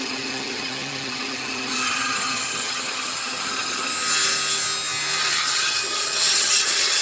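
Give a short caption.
Table saw running.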